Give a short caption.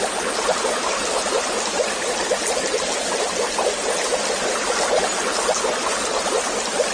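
Bath water bubbling steadily.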